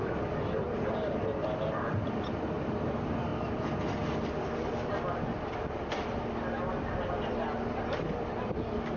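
Steady engine hum of fire apparatus running at the scene, with indistinct voices of a crowd and firefighters over it and a sharp click about five and a half seconds in.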